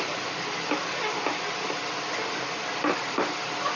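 Curved wooden chair pieces knocking and clacking as they are handled and set against each other and the plywood bench top: a handful of sharp wooden knocks, the two loudest close together about three seconds in, over a steady background hiss.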